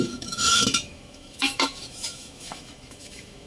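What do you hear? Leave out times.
Terracotta pots and lids knocking and clinking as they are handled.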